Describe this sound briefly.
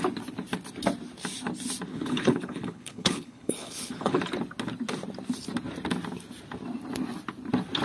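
Toy front-loading washing machine (Theo Klein Miele Softtronic) running a wash: its small motor hums steadily as the drum turns, with water sloshing and irregular plastic clicks and rattles.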